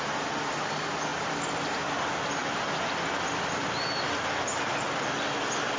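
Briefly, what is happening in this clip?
Outdoor ambience.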